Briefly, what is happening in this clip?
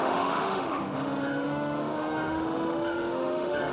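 A car engine accelerating hard through the gears.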